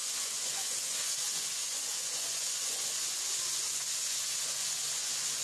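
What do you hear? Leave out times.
Stir-frying in a steel wok: long beans, tomato and chilli sizzling steadily in hot oil with fish.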